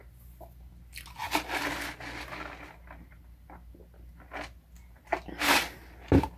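Close-up handling sounds of a large foam drink cup being lifted and drunk from, a stretch of rustling and crunching, then a sharp knock near the end.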